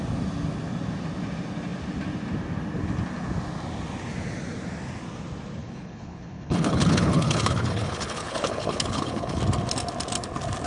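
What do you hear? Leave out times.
A heavy dump truck passing close by.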